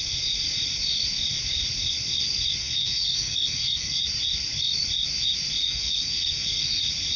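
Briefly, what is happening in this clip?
Night insects singing in chorus: a steady high-pitched trill.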